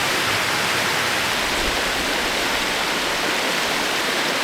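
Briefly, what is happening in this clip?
Steady rush of running water.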